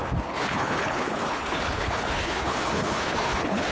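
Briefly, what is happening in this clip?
Shallow rocky river riffle rushing and splashing around a packraft's bow, with wind on the microphone and a few scattered thumps.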